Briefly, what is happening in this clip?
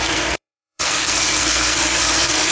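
Diced chicken breast sizzling and simmering in a pan of tomato and turmeric gravy: a steady hiss with a low hum underneath.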